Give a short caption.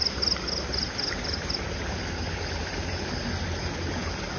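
Shallow stream water sloshing and swirling as a hand net is swept through it, with a few small knocks.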